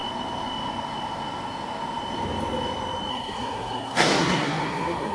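Steady hum of running machinery around a large CNC turning center, with a steady high whine. About four seconds in, a sudden loud burst of noise fades away over a second or so.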